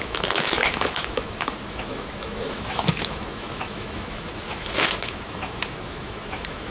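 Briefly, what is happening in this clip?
Plastic bun wrappers crinkling as they shift and slide on the cats' heads.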